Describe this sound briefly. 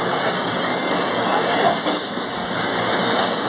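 Steady machinery noise of a running automated assembly line with its conveyor belt moving, with a faint steady high-pitched whine.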